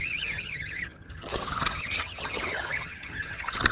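A hooked barramundi splashing at the water's surface as it is reeled in, with the loudest splash just before the end. A high warbling whistle sounds in the first second.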